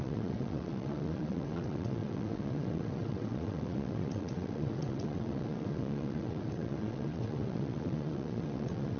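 Steady low background hum, with a handful of faint clicks from monitor buttons being pressed to turn the screen's brightness up.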